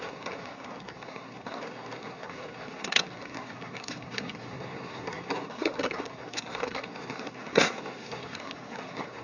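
Fast-food packaging and utensils handled while eating: scattered crinkling and sharp clicks, the two loudest about a third of the way in and about three-quarters in.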